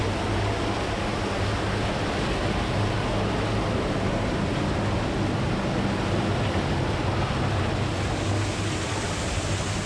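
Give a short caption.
Waterfall pouring and splashing at close range in a narrow channel.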